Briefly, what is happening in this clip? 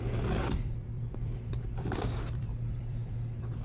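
A cardboard shipping case being opened and handled by hand: scattered scrapes, rustles and light knocks of cardboard.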